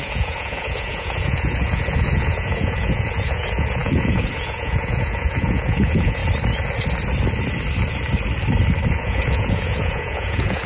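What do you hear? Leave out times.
Breaded yellow perch fillets frying in a pot of hot oil on a propane Cajun cooker.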